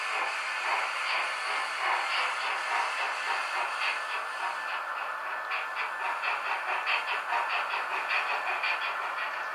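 Henning sound decoder in a Roco HO-scale model of a DR class 44 steam locomotive playing its steam-engine sound through the model's loudspeaker as the locomotive pulls a train of freight wagons, with the model wagons' wheels running on the track. A quick, even beat of about five strokes a second sets in about halfway through.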